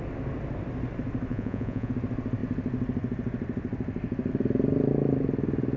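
Small motorcycle and scooter engines idling and creeping forward in dense stop-and-go traffic, a steady rapid putter that grows louder about four and a half seconds in as the traffic pulls away.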